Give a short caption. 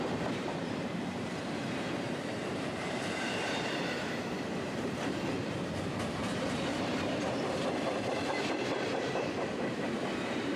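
Double-stack intermodal freight cars rolling past on steel rails: a loud, steady rolling noise with repeated clicking of wheels over the track.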